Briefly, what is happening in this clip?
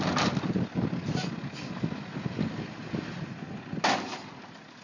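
Dump truck tipping its raised, plastic-lined bed while a load of broken concrete chunks slides out and tumbles onto the pile, with continual rumbling and clattering.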